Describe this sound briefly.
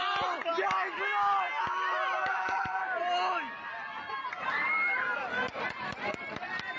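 A crowd shouting and cheering, many voices overlapping.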